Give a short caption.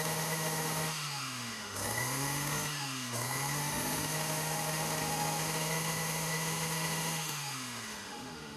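Robin NB50 brush-cutter two-stroke engine running on test after repair while its carburettor is adjusted.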